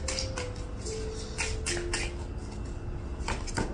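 Tarot cards being shuffled and handled, quiet scattered clicks and flicks of the card stock.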